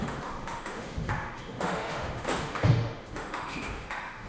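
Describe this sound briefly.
Table tennis ball clicking off the paddles and the table, a quick irregular series of sharp pings during play.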